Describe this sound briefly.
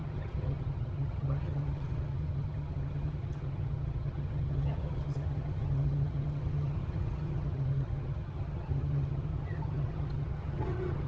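Steady low wind rumble on the microphone of a camera riding on a moving bicycle, over faint city street noise.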